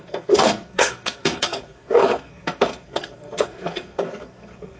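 Rapid, irregular metallic clicking and knocking as the rear brake caliper is handled and worked on, thinning out near the end.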